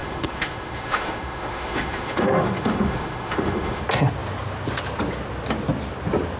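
Scattered light clicks and knocks of metal parts and hand tools being handled in a pickup's engine bay while a turbo is fitted and lined up, the two loudest knocks about two and three and a half seconds in.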